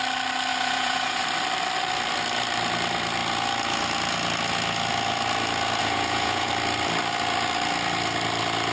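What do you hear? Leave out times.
Great Planes electric hinge slotter running, its small motor driving the vibrating blade as it is held against a balsa trailing edge to cut a hinge slot.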